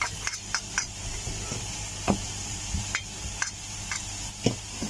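Oil sizzling steadily in a pan on the stove, with many small crackles and pops: masala frying.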